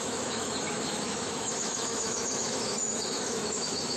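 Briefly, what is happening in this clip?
Honeybees buzzing steadily in an open mini-plus mating nuc, a continuous hum from the bees on the lifted frames.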